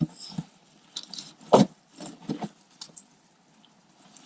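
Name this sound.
animal struggle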